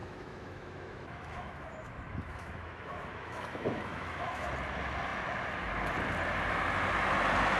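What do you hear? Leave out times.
A car driving past on a paved road.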